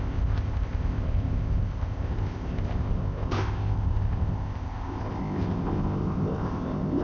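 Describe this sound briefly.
Wind buffeting the action camera's microphone, a dense, steady low rumble.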